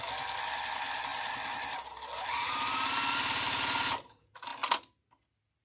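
Electric sewing machine stitching a seam through pieced fabric. It eases off about two seconds in, then speeds up with a rising whine, and stops after about four seconds. A short, loud burst of noise follows just under a second later.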